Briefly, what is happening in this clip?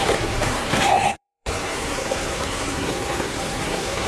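Floodwater flowing through a flooded street, a steady rushing wash.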